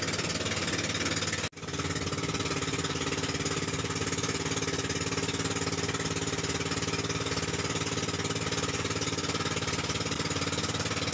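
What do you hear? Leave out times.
Outrigger bangka's inboard engine running steadily under way, a loud, even, knocking drone, with water rushing and splashing against the hull and outrigger floats.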